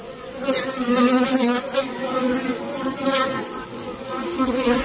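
Honey bees buzzing over an opened brood frame from a nuc colony, a low hum that swells between about one and two seconds in and again near the end as bees pass close.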